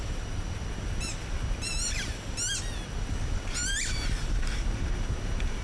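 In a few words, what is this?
animal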